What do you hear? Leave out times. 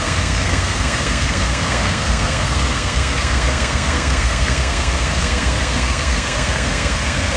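Many small fountain jets splashing steadily into a pool, an even, unbroken hiss of falling water, with a steady low rumble underneath.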